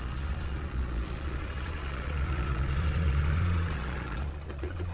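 Land Rover Discovery's engine pulling at low speed off-road. It grows louder for about a second and a half around the middle as the driver gives it more throttle, then drops back.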